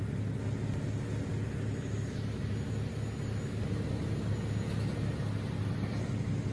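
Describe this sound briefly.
Patrol boat's engines running hard under way.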